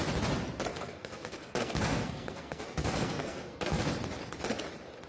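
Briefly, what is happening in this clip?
Night mascletà pyrotechnics: dense firecracker crackling.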